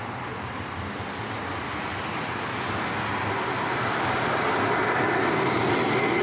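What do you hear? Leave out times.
A CAF Urbos electric tram approaching and drawing alongside the platform.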